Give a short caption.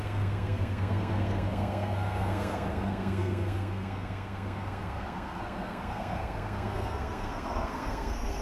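Road traffic: vehicles passing along a street.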